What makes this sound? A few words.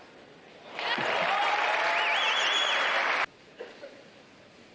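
crowd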